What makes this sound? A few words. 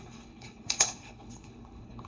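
broth pouring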